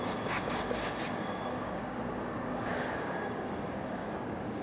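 Compressed air blowing chips away from a freshly thread-milled hole: five quick hissing puffs in about a second, then one longer blast about three seconds in, over a steady shop hum.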